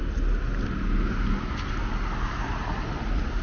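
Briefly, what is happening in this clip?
City street traffic: a car passing on wet pavement.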